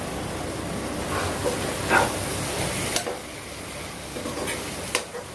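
A spatula stirring thick onion-tomato masala in a nonstick pan, scraping against the pan several times over a steady sizzle.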